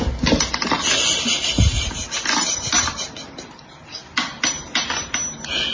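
A large dog pawing and splashing in its plastic water bowl on a wooden floor: irregular knocks and clatters of the bowl, with water splashing.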